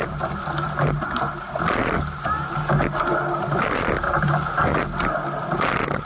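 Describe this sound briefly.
Racing coxless rowing four under way: water rushing along the hull.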